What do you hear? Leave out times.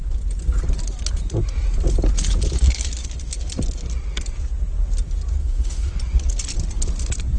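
Metal climbing gear (carabiners, quickdraws and the rack on a climber's harness) jangling and clinking as he moves and clips the rope, in scattered bursts over a steady low rumble.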